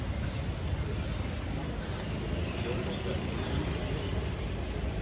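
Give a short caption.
Street ambience: a steady low rumble of traffic with indistinct murmur of people's voices.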